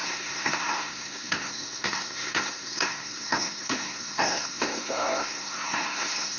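Olive oil and butter sizzling in a hot frying pan: a steady hiss with sharp crackles and spits a couple of times a second, the fat heating before the chicken goes in.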